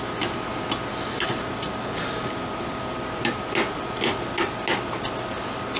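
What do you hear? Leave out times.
Small screwdriver and wire ends clicking and ticking against the screw terminals of a Mach3 CNC interface board as wires are fitted and tightened.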